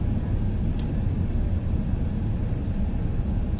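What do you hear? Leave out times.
Steady low rumble of a jet airliner's engines and airflow, heard inside the cabin during the approach for landing. A few faint high ticks cut briefly through it.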